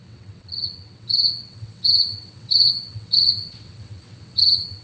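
Cricket chirping: six short trilled chirps, the first about a second in and the last after a longer gap, over a faint low hum.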